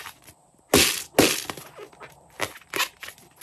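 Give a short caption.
Hands squeezing and rubbing a long rubber balloon: rustling rubber handling noise.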